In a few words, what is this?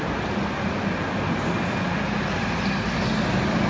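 go-kart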